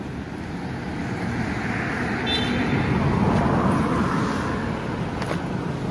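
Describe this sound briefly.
Road traffic passing by.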